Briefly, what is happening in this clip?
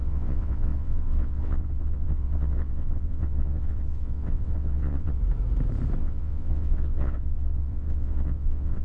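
Car driving along a narrow, winding road, heard from inside the cabin: a steady low rumble of road and engine noise with wind buffeting the microphone.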